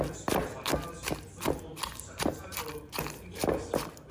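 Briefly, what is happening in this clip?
Wooden pestle pounding roasted eggplant and tomatoes in a clay mortar.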